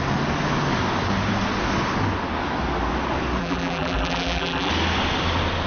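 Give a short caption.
City street traffic: a steady low rumble of engines and tyres.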